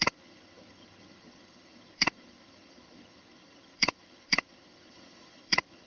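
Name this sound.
computer mouse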